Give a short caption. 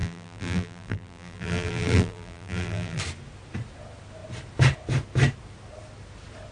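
Embroidery floss drawn through evenweave fabric over and over, a rasping swish with each pull.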